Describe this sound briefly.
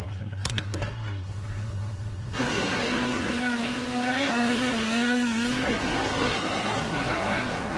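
2003 Polaris RMK 700 snowmobile's two-stroke twin engine: a few clicks over a low hum.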